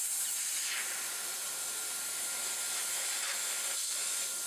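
High-pressure air hissing steadily out of the open bleed valve of a Kalibrgun Cricket PCP air rifle's air tube as the tube is depressurised. Loudest in the first second, with two short louder spurts near the end.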